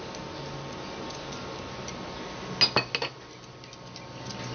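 Metal kitchen tongs clinking against a nonstick wok as the last fried saba banana pieces are lifted out of the hot oil: a few light clicks, then a quick cluster of louder clinks about two and a half seconds in. A steady sizzle of frying oil runs underneath and is quieter after the clinks.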